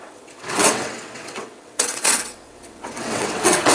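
Knife cutting a lemon on a cutting board: a few sharp knocks and scraping sounds, the loudest knock near the end.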